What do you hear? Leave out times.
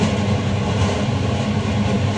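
A steady low mechanical hum throughout. Over it come a few short metallic clinks of a fork and spoon against a stainless steel pot while eating.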